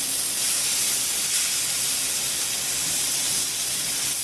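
Mahi-mahi fillets frying in olive oil in a cast-iron skillet on medium-high heat: a steady sizzle as the second side sears.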